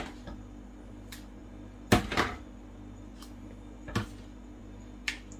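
Metal spoon knocking against a glass mixing bowl as spoonfuls of thick yogurt are scraped into it: a few separate sharp clicks, the loudest a short cluster of knocks near the middle.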